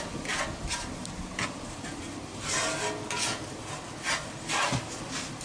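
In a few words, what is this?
wooden spoon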